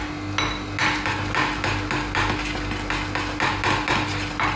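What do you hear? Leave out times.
Metal spoon beating thick gram-flour (besan) batter in a bowl, clicking and scraping against the bowl in quick, irregular strokes as lumps are worked out. A faint steady hum runs underneath.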